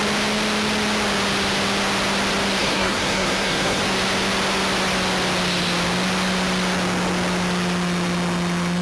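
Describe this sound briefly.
A radio-controlled model aircraft's motor and propeller, heard very close from an onboard camera: a loud, steady hum whose pitch steps down and back up several times as the throttle is moved, over a constant rush of air noise.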